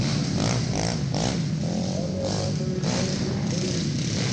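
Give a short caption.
Several 450-class sport quads racing, their single-cylinder four-stroke engines revving up and down as they run laps.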